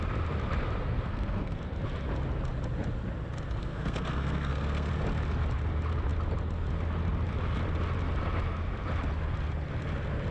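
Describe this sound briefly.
Motorcycle riding noise picked up by an action camera: heavy wind rumble on the microphone, steady throughout, over the motorcycle's engine running underneath.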